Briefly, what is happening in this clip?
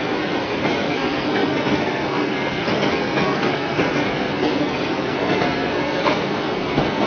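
Steady rumbling, rushing noise on a ship's open deck: the vessel's engine drone mixed with wind.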